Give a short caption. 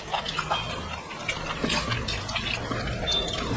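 Close-up eating sounds of two people eating rice and curry by hand: wet chewing, lip smacks and the squish of fingers mixing rice, as many short sharp clicks over a low steady hum.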